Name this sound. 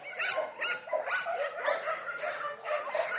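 dog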